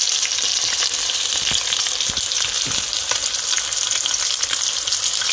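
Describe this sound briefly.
Chicken leg quarters frying in hot oil in a pan: a steady sizzle thick with fine crackling spatters.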